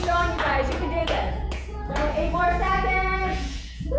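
A person clapping their hands: several sharp claps, unevenly spaced, in the first two seconds, with a voice going on underneath.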